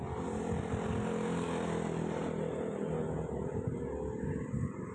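Motorcycle engine passing close by, loudest over the first couple of seconds, then fading as it moves away.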